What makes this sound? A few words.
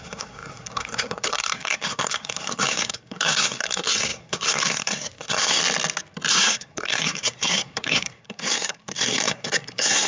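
frost scraping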